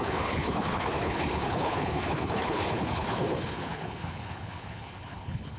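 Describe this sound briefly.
Coaches of an Indian Railways express train passing close at speed, a loud steady run of wheels over the rails.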